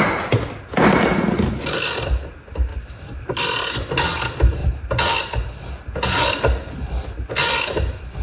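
Thread tap being turned by hand through metal, cutting and grating in short strokes about one a second, with two sharp knocks near the start. The tap is oiled while cutting.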